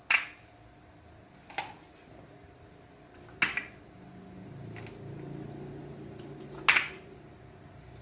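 Glass cupping cups clinking and knocking, four sharp clinks a second or more apart, with a low rumble in the middle.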